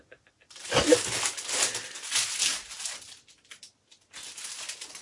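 Clear plastic packaging around a boxed product crinkling as it is handled and turned, with a soft bump about a second in. The rustle lasts about two and a half seconds, then comes again more faintly near the end.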